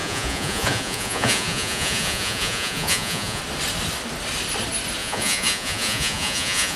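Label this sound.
train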